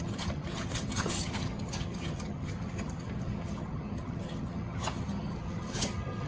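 Zongzi leaves crinkling and rustling as hands fold them into a wrapper around sticky rice, with scattered small crackly ticks. A steady low hum runs underneath.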